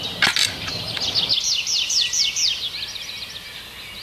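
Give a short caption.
Sharp knocks of a cleaver chopping on a wooden cutting board, coming singly and in quick clusters, with birds chirping steadily throughout.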